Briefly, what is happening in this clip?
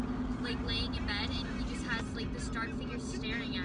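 Road and engine noise inside a moving car's cabin: a steady low rumble with a constant hum, with voices talking over it.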